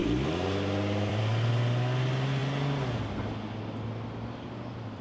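Minivan engine pulling away: it cuts in abruptly, revs up with a rising pitch, holds a steady note, then drops a little about three seconds in and slowly fades as the van drives off.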